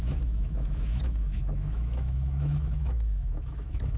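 Dacia 1310's engine running under load as the car drives over a rough dirt track, heard from inside the cabin, with short knocks and rattles from the body over the bumps. The engine note rises briefly a little past halfway, then dips for a moment before picking up again.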